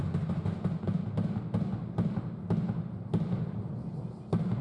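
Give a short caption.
Audience applause.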